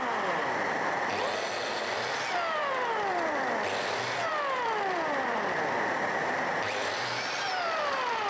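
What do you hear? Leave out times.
DeWalt biscuit jointer running steadily with a constant whine while cutting biscuit slots in a melamine-faced cabinet panel.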